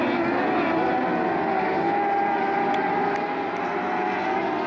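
Pack of dwarf race cars running at speed, several engines at high revs overlapping, their pitches wavering slightly as they race.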